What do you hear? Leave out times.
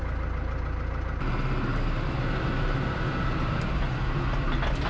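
New Holland TD85 tractor's turbo diesel engine idling steadily.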